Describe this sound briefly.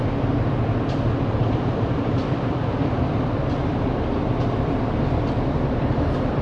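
Steady low engine drone from a large container ship passing close by, with an even hiss of wind and water over it.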